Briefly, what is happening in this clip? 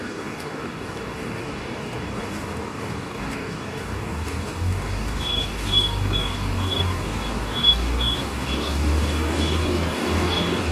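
Road traffic noise on a city street.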